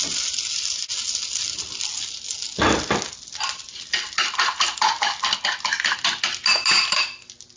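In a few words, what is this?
frying pan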